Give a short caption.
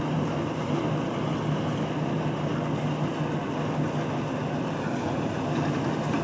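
Tractor diesel engine running steadily under load as it drives a mounted crop reaper through a field, with a constant low hum and a higher mechanical whine from the machinery.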